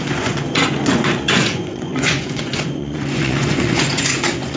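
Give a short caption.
Black bubble-wrap packaging and clear tape being slit with a utility knife and pulled off a cardboard box: irregular crinkling, tearing and crackling of the plastic, with sharp snaps.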